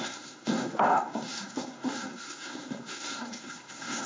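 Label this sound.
paper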